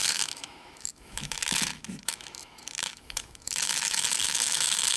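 Plastic airsoft BBs pouring from a container through the small filling hole into a high-capacity magazine: a dense rattling hiss that thins to scattered clicks about half a second in, then runs steadily again from about four seconds in.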